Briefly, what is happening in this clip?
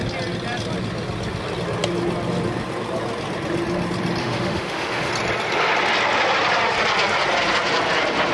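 Learjet's twin jet engines roaring during a low aerobatic pass.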